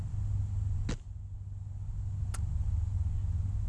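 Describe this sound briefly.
Silverback SRS A2 spring-powered bolt-action airsoft sniper rifle firing a shot.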